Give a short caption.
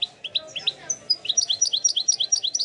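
European goldfinch singing.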